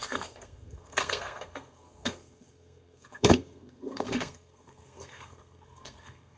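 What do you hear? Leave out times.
Kick scooter being picked up and ridden off over pavement.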